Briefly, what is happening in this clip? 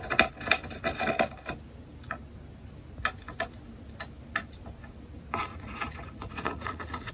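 Cockatiel's beak gnawing and scraping at a wooden perch stand.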